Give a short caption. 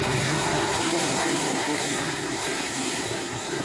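Super typhoon wind gusting hard through the trees and around the house, buffeting the microphone with a deep rumble.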